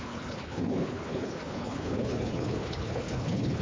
Prospect Heights, IL, USA - Rolling thunderstorms over the northern prairies
Another rainstorm during one of the wettest springs on record in the Midwest. Flooding imminent near major rivers.
Cook County, Illinois, United States of America, May 2013